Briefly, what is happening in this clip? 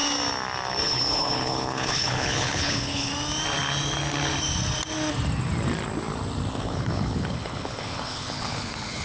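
AHF Aeolus 600 electric RC helicopter in flight: its brushless motor and rotor blades whine, the pitch rising and falling as it manoeuvres and passes.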